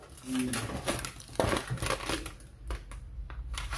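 Sheet of aluminium hair foil crinkling as it is handled and pressed against a section of hair, in short irregular crackles.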